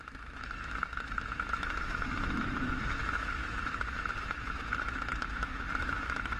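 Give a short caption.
Wind rushing over a head-mounted GoPro Hero 3 under an open parachute canopy.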